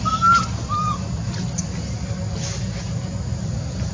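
Two short, clear, whistle-like animal calls about two thirds of a second apart, each held on one pitch, after a brief rustle, over a steady low rumble.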